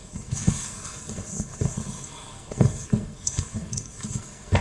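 Spatula stirring thick banana bread batter with chocolate pieces and hazelnuts in a stainless steel bowl: irregular soft knocks and scrapes against the bowl, the strongest about three seconds in and near the end.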